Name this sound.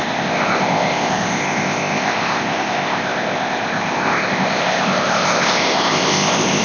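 road traffic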